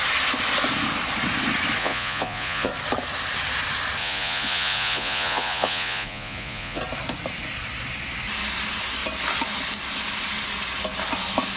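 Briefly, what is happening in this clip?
Mutton pieces and sliced onions sizzling in hot ghee and oil in a metal kadai, stirred with a metal spatula that clicks and scrapes against the pan now and then.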